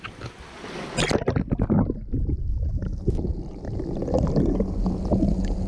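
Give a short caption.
Water heard through a submerged camera: muffled gurgling and sloshing with scattered knocks.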